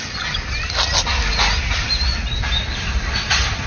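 Open-air background with a low wind rumble and small birds chirping, broken by a few short breathy hisses about a second in, again shortly after, and near the end.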